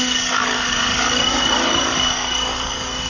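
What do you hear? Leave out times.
Electric HK600GT 600-class RC helicopter in flight: a steady high whine from the electric motor and drive over the whoosh of the rotor blades. The sound swells and fades as the helicopter moves nearer and farther.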